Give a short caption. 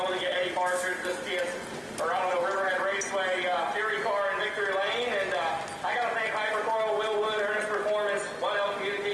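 Speech: a man talking steadily in an interview on a handheld microphone, with only brief pauses.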